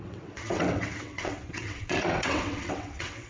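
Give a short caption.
Metal spoon scraping and clinking against a small metal kadai as dry red chillies are stirred and roasted over a gas flame.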